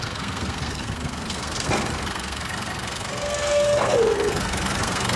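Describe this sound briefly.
A small motor running steadily with a low hum, with scattered clicks and knocks.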